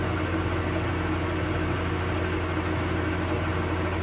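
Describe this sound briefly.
Metal lathe under automatic Arduino-based CNC control, running steadily as its tool takes a light turning cut along a spinning metal bar.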